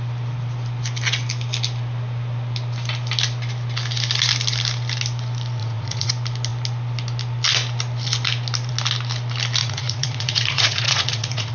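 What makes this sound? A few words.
foil wrapper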